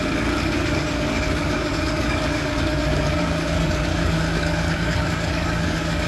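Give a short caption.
1987 Mercury 45 hp Classic 50 inline four-cylinder two-stroke outboard running in a water test barrel on its first runs after a carburettor rebuild.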